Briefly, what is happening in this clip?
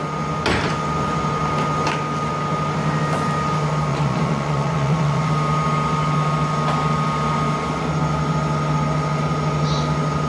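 Plastic recycling machinery running with a steady mechanical drone.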